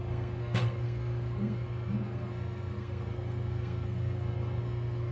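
Hot air rework station blowing steadily, a constant hum with an airy hiss, heating a phone CPU to melt its solder for removal. A single sharp click about half a second in.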